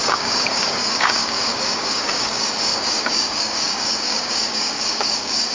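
Insects chirping in a steady, evenly pulsing high-pitched chorus, with a few faint clicks or rustles now and then.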